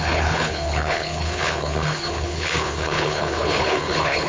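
Align T-Rex 550 electric RC helicopter, geared with a 112-tooth main gear and 12-tooth pinion, flying aerobatics. Its drive and rotor make a steady hum that swells and dips, with repeated blade whooshes as it manoeuvres.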